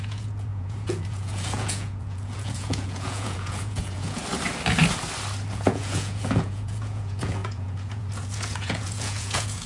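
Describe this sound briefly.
Plastic packaging and cardboard being handled: rustling and crinkling with scattered sharp knocks and clicks.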